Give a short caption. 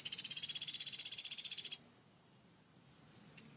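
Sunda pygmy woodpecker (pelatuk beras) calling.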